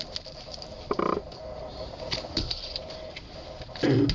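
A woman's brief wordless vocal sounds: a short 'mm' about half a second in and a couple of muttered sounds near the end, with light clicks and crinkles from handling a package of ribbon trim in between.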